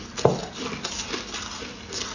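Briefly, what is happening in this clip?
Close-up crunching of soft crushed white ice being chewed.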